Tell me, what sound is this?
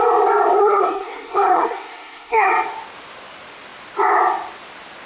Dog barking. Visit the website and have fun.